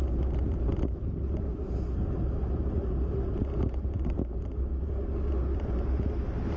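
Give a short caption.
Loud, steady wind buffeting on the microphone of a camera moving along a road, a heavy low rumble with no letup.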